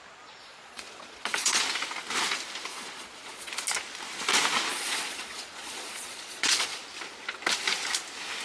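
Footsteps through jungle undergrowth: dry twigs and leaves snapping and crackling underfoot and against the body, with sharp snaps about one and a half, four and a half and six and a half seconds in over leaf rustling.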